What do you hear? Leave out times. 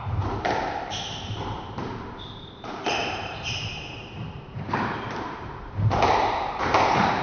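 Squash rally.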